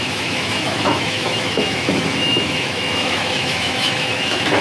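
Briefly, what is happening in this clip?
Steady machine hum with a thin, steady high whine, and a few faint ticks and taps over it.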